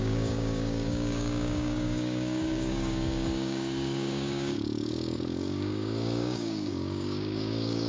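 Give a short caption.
125cc pit bike engine running under way while being ridden.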